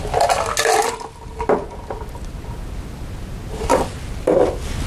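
Ice rattling inside a cocktail shaker, with the shaking ending about a second in, then a few separate clinks and knocks as the shaker is handled.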